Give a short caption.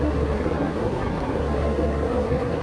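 Steady cabin noise of an Airbus A320 in flight, heard from inside the cabin: a loud, even roar of engines and airflow, heaviest in the low end.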